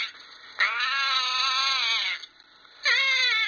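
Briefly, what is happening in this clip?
Otter calling: three high, wavering squealing cries.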